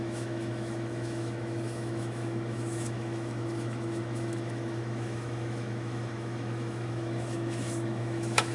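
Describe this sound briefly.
Steady low hum of running equipment.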